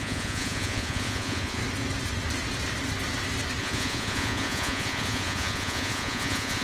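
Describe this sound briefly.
Chewy candy production line machinery running: a steady hum under an even hiss that holds without a break.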